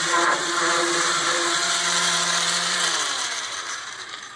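Ryobi One+ P400 18-volt cordless corner sander running with its pad against a wooden board: a steady motor hum with a scratchy sanding sound and a brief louder scrape about half a second in. About three seconds in it is switched off, and its pitch falls as the motor winds down to a stop.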